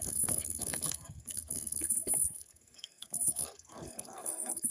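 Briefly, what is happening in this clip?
Light metallic rattling and clicking from a mountain bike being ridden or pushed over rough ground, in irregular bursts.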